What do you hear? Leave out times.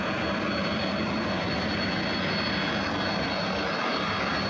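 Boeing 747-400 cabin noise during landing: a steady rumble and rush of air.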